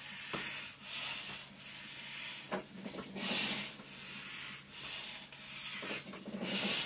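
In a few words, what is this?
breathing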